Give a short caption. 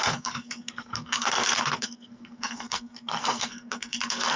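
Plastic snack bag of glazed popcorn crinkling in the hands in repeated bursts as it is handled and opened.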